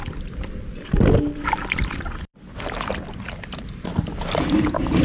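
Cut eggplant pieces dropped into a steel bowl, with one loud knock about a second in. Then cut eggplant is swished by hand in water in a clay bowl, splashing and sloshing.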